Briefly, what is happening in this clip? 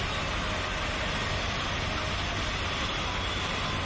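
Steady rainfall, a dense even hiss.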